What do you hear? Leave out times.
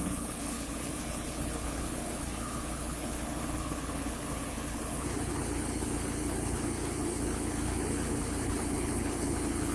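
Wood-Mizer LT35HD band sawmill running: its engine drones steadily while the band blade saws through a red oak log.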